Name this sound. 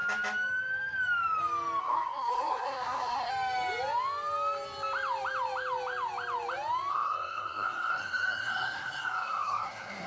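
siren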